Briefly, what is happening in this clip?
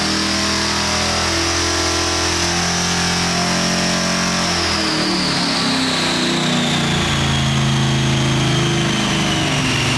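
Supercharged 588-cubic-inch Chrysler Hemi running loud on E85.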